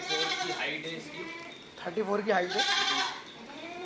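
A goat bleating twice: two long, wavering calls about a second and a half apart, the second louder.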